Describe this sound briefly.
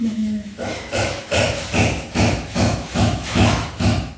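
A woman's voice chanting a prayer aloud. It opens with one long held note that falls slightly.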